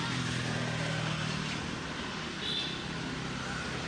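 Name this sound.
vehicle engine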